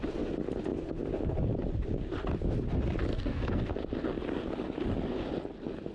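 Gravel bike tyres crunching and bumping over rough, footprint-pocked snow, a steady stream of crackles and knocks, with wind rumbling on the microphone underneath.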